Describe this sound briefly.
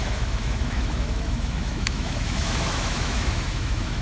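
Sea waves washing onto a pebble beach.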